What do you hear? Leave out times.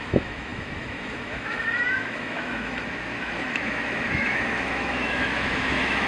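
Harbour waterside ambience.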